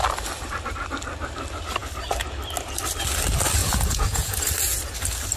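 A German shepherd panting close to the microphone, with scattered light clicks and crackles in the dry leaves.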